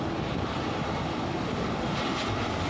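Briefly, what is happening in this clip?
Airbus A320-232 airliner's IAE V2527 turbofan engines at approach power as the jet flies low on final approach, gear down.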